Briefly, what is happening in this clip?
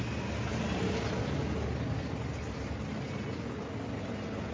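Steady low rumble of a motor running in the background.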